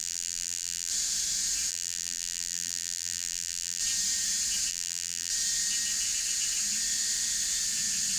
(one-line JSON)
{"title": "鳳儀橋, 大溪區承恩路 - little village", "date": "2017-08-09 18:33:00", "description": "little village, Bird call, Cicada cry, Traffic sound", "latitude": "24.83", "longitude": "121.30", "altitude": "259", "timezone": "Asia/Taipei"}